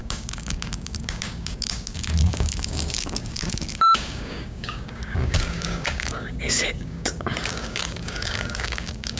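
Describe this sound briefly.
Plastic glow sticks being bent and cracked close to the microphone, their glass inner vials snapping in quick runs of sharp crackling clicks.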